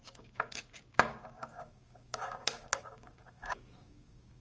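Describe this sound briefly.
Irregular clinks and short clatters of small aluminium parts and hand tools: a hex key and pliers working a screw and lock nut, and aluminium beam and gear-rack pieces knocked together and set down on a wooden tabletop.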